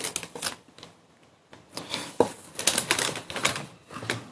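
Irregular light clicks and taps, pausing briefly about a second in.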